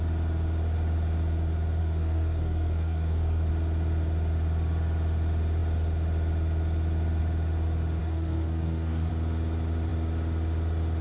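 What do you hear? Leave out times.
Cessna 172's piston engine and propeller droning steadily in flight, heard from inside the cockpit, with an even low hum that holds its pitch and loudness throughout.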